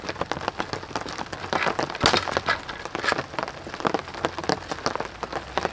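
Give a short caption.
Dead wood being broken and worked by hand.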